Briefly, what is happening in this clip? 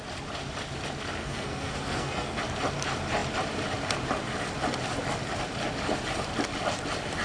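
Twin Yanmar diesel inboard engines of a 1998 Luhrs 36 sport fisher running steadily at slow harbor speed, with wind on the microphone.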